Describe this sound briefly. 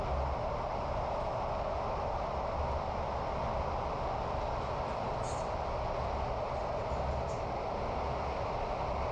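Steady running noise of an MRT subway train heard from inside the carriage: a continuous rumble and rush from the wheels and tunnel, holding an even level throughout.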